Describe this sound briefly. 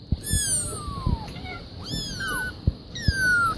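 Nearly two-week-old F5 Savannah kittens mewing over and over.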